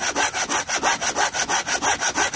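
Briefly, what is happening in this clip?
Hand saw cutting through a thin fallen tree trunk with quick, rhythmic back-and-forth strokes. Two short bursts of sawing with pauses between them come first.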